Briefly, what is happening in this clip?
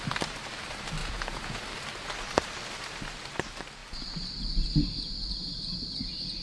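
Steady rain falling on a surface.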